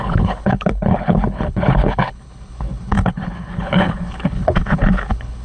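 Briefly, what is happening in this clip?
Muffled underwater sound picked up by a submerged GoPro: a steady low hum with scattered clicks and knocks.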